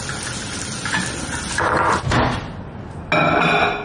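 A spoon stirring oats and water in a bowl, scraping and clinking against the sides, then a short, louder burst of sound near the end.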